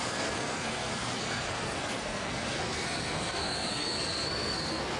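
Car assembly line machinery noise: a steady, dense mechanical din, with a high metallic squeal from about three seconds in that lasts over a second.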